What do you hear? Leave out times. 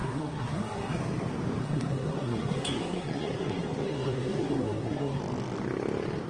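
Street traffic, mostly motorcycles, running past in a steady wash of engine and road noise.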